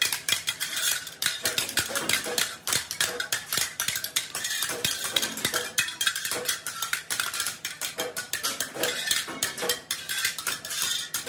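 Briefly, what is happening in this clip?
Hand hammer striking steel chaff cutter blades on a round steel block.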